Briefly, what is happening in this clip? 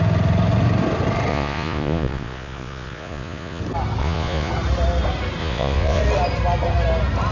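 Riding on a two-wheeler: wind buffets the microphone in a heavy rumble.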